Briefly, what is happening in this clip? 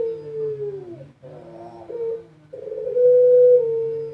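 Albino puter pelung dove (a Barbary dove) cooing in long drawn-out coos. Each coo holds one pitch.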